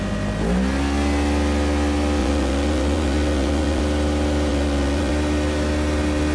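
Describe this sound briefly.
Polaris General XP 1000's twin-cylinder engine running at a steady pace.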